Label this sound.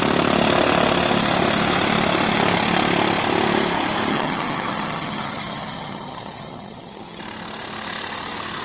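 light aircraft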